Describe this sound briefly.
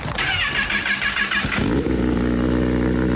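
Kawasaki ZX-10R's inline-four engine, fitted with an M4 exhaust and its catalytic converter deleted, starting up.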